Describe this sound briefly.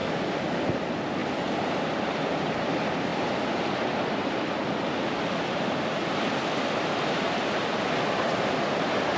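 Ocean surf breaking and washing up a sandy beach.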